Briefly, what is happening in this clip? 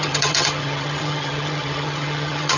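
Soft, faint clicks and taps of wet dried fish and fingers against a stainless wire rack and a plastic bowl as the fish are laid out, in two short flurries.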